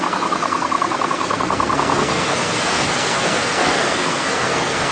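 Heavy torrential rain pouring down, a loud steady rushing hiss. For the first two seconds or so a high beep pulses rapidly over it, then stops.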